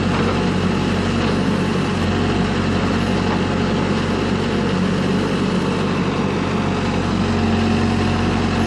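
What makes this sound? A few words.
backhoe loader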